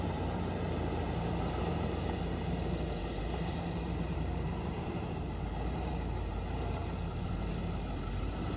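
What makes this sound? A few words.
school bus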